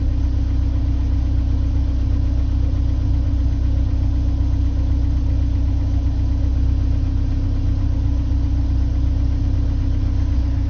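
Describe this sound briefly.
Ford Fusion's 2.5L Duratec four-cylinder engine idling with a steady hum.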